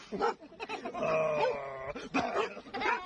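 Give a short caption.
Young dogs play-fighting, giving long drawn-out howling cries broken by short rising yelps.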